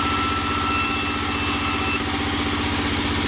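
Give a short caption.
Sawmill band saw running with a steady low hum while its blade rips a teak plank lengthwise.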